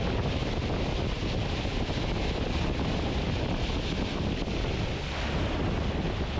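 Steady wind buffeting the microphone, with the rush of sea water.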